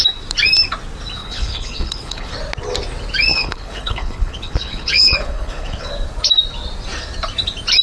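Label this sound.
goldfinch mule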